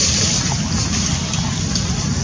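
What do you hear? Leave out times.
Outdoor ambience: a steady low rumble under a high hiss that swells and fades.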